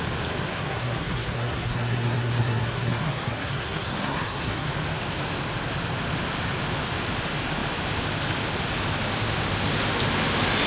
cars driving on wet suburban street with ambience.